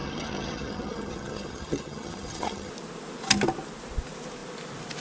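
Honeybees buzzing steadily at an open beehive, with a few wooden knocks and bumps as the hive's top pillow is lifted off, the sharpest about three and a half seconds in.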